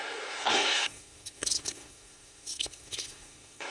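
A short breath-like burst, then a handful of faint, short clicks and smacks spread over a couple of seconds in a quiet room.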